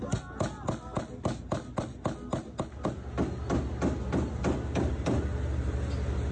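A rapid, evenly spaced series of sharp knocks, about three a second, that fades out about two-thirds of the way through, leaving a steady low hum.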